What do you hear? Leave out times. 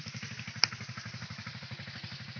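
A steady low engine-like drone with a rapid pulsing texture runs throughout.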